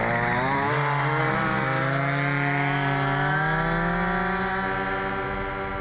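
Small two-stroke engine of a 1/5-scale gas RC buggy revving unevenly, then pulling away about half a second in. Its pitch climbs steadily for a few seconds, then levels off and fades slightly as the buggy drives off.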